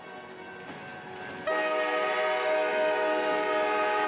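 CSX freight locomotive sounding one long horn blast of about two and a half seconds, starting just under two seconds in, over the rumble of the approaching train.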